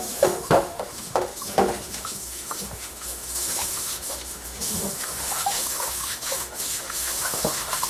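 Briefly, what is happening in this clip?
Kitchen tap running steadily onto a nonstick frying pan in a stainless steel sink as the pan is rinsed and scrubbed by hand. A few sharp knocks come as the pan is handled and turned over in the sink.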